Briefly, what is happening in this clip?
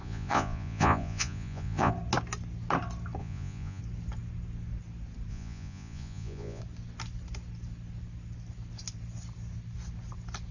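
Knives chopping quail on thick round wooden chopping boards.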